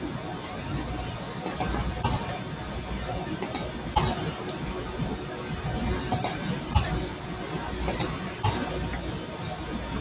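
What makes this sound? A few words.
computer clicks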